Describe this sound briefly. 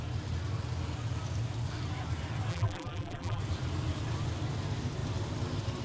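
Pro Stock drag cars' naturally aspirated V8 engines idling at the starting line during staging, a steady low rumble.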